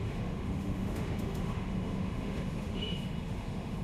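Steady low rumble of busy street background noise, with no one speaking.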